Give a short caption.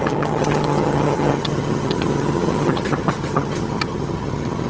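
A motor or engine running steadily.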